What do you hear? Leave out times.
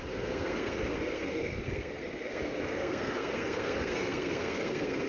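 Rough Lake Michigan surf breaking steadily on the shore, with wind buffeting the microphone in low gusty rumbles.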